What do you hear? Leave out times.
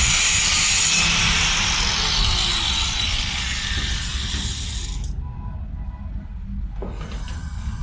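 Handheld angle grinder grinding on a galvanized iron handrail post.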